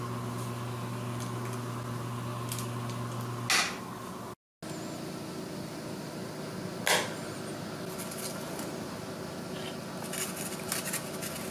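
Small electric motor humming steadily, stopping with a sharp click about three seconds in. Later a knife clicks once against a plate, followed by faint light scraping.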